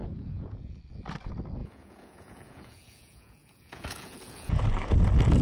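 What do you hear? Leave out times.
Wind buffeting the camera microphone over the rattle and crunch of mountain-bike tyres on a dirt trail during a fast descent, with frequent knocks from bumps.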